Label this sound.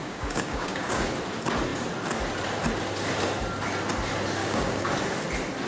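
knife chopping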